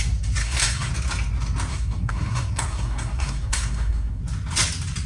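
Folding stove windshield being folded up by hand, its panels giving a string of irregular light clicks and rattles, the sharpest about half a second in.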